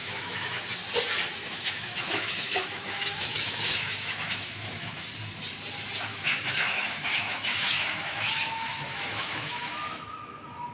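A loud, steady hiss like rushing air, wavering a little, that cuts off abruptly about ten seconds in, leaving a quieter background noise.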